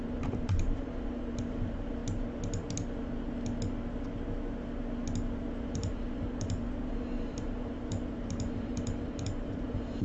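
Scattered, irregular computer mouse and keyboard clicks, faint, with a louder click about half a second in and another near the end, over a faint steady hum.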